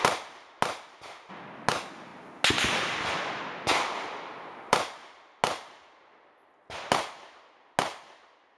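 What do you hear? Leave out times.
A long series of about twenty shots from a subcompact CZ 2075 RAMI 9mm pistol, fired at an uneven pace with several quick pairs.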